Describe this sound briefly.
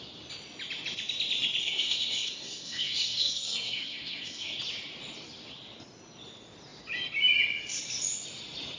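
Several woodland birds singing, with overlapping warbling and trilling phrases coming and going.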